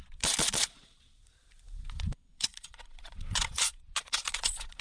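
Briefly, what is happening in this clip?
Rifle Dynamics 704M AK-pattern rifle firing 7.62x39 in quick strings of several shots each, with short pauses between the strings.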